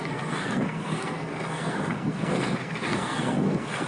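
Ripstik caster board's two wheels rolling and carving over a concrete sidewalk: a steady rumble with a low hum and irregular small knocks, with wind on the microphone.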